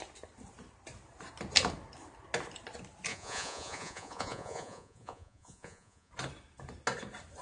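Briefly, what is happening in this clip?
Wooden spoon stirring raw neck bones in a large pot: irregular knocks and clicks against the pot.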